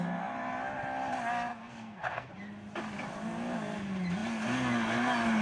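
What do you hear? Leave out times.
Rally cars at full throttle, one after another. Engine notes climb in pitch through the gears, and tyres squeal as the cars slide through a bend.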